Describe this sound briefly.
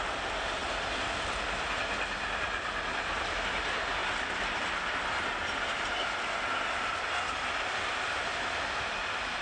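A container freight train passing close by at speed.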